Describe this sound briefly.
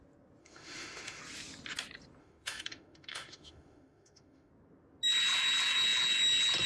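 Light metal clicks and taps of brake pads and a rattle clip being handled in a brake caliper.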